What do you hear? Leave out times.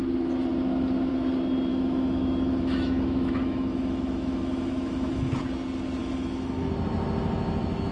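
An engine running steadily with an even hum.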